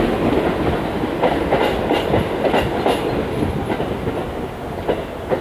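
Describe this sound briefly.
R46 subway train pulling in alongside the platform, its wheels clicking over the rail joints. The clicking grows louder as the cars come level and thins out later.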